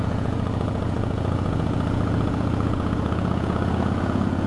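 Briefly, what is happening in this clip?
Harley-Davidson V-twin motorcycle engine running under way, heard from the bike with wind noise.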